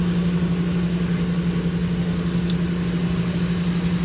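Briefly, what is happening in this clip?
Automatic car wash running, heard from inside the car: a steady low hum with water spraying against the windshield.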